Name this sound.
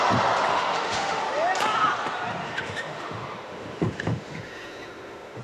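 badminton match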